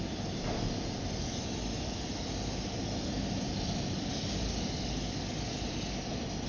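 Steady, even hiss of background noise with no speech.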